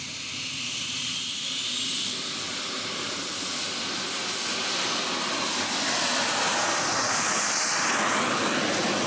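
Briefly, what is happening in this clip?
Kerosene turbine engine of a large-scale radio-controlled Hawker Hunter model jet spooling up to full power for takeoff.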